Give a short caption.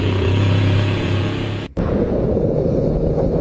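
Motorcycle engine running while riding, with wind and road noise on the bike-mounted camera's microphone.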